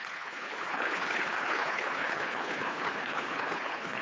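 Audience applauding, a dense crackle of many hands clapping that swells about a second in and slowly dies away near the end.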